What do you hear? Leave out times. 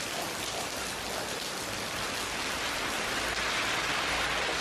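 Steady rain falling on a flooded paved street, with fine drop splashes throughout.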